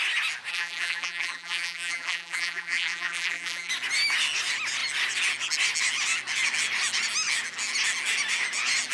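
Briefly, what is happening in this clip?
A large flock of gulls feeding on the water, calling over one another without a break: a dense, continuous chorus of many overlapping squawks and high cries.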